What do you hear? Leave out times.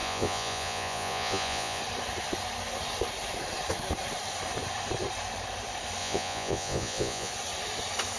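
John Deere 4430 tractor's six-cylinder turbo diesel and a Vermeer round baler running at a distance while baling alfalfa: a steady wash of engine and machine noise. Scattered sharp clicks come through it at irregular intervals.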